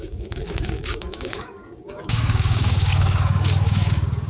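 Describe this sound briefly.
Lumps of charcoal clinking and crunching as a steel chainsaw-bar blank is pushed down into a charcoal forge fire.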